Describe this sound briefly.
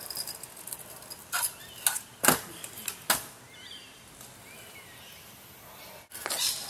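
Kick scooters clattering on a concrete driveway: a string of sharp knocks and metallic rattles from the deck and wheels hitting the ground, in two groups.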